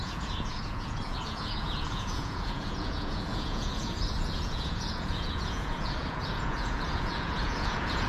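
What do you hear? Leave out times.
Street ambience.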